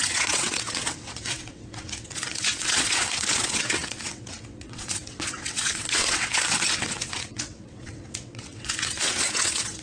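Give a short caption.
Foil wrappers of Panini Select basketball trading-card packs crinkling and tearing in irregular bursts as the packs are ripped open.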